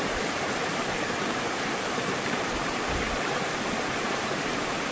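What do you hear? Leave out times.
Shallow river rushing steadily over rocks.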